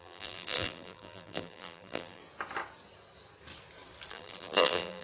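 Plastic cling film crinkling and rustling as it is handled and pulled from its roll, in a series of short crackles, the loudest near the end.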